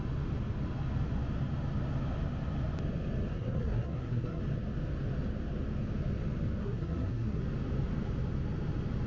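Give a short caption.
An aircraft in flight, heard as a steady, loud, low drone of engine and airflow.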